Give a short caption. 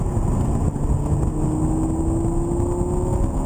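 Lamborghini Gallardo LP 560-4's V10 engine running hard on the track, heard from inside the cabin over heavy road noise.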